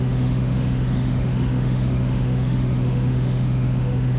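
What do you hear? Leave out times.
Piston engine and propeller of a high-wing light aircraft droning steadily at constant power, heard loud from inside the cabin with a rush of air noise.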